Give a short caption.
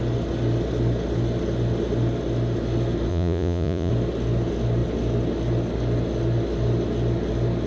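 Steady hum of a rolled-ice-cream machine's refrigerated cold plate, its compressor and fan running.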